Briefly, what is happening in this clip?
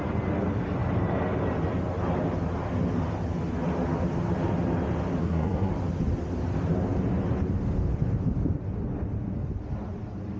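Low, steady engine rumble.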